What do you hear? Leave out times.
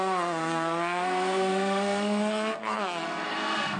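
Citroën Saxo VTS rally car engine revving hard, its pitch climbing and dropping repeatedly as it accelerates and changes gear through the corners.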